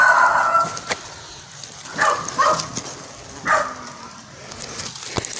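A rooster crowing once, followed by a few shorter calls, with a few sharp clicks near the end.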